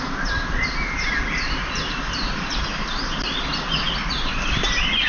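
Birds singing in woodland: one bird repeats short, high, falling notes about three times a second, and more varied twittering joins near the end. A brief low thump comes just before the end.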